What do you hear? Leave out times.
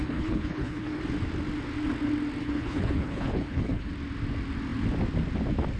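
Riding noise from a moving bicycle on a paved path: wind rumbling on the microphone and tyres rolling.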